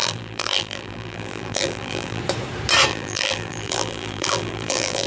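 Metal spoon scraping and clinking against a steel kadhai while stirring a thick, crumbly semolina-and-coconut mixture: about ten short, irregular strokes.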